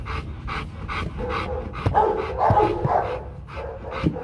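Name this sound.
dog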